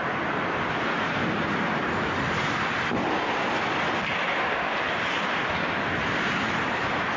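Ice hockey rink ambience during play: a steady hiss of skates scraping and carving the ice, with a few faint knocks of sticks and puck near the middle.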